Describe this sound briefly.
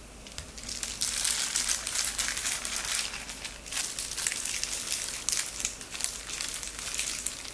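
Disposable plastic glove crinkling and rustling as a hand handles and lays out slices of food on a wooden board, with small clicks and taps throughout. A steady low hum runs underneath.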